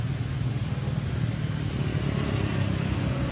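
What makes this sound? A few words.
rumble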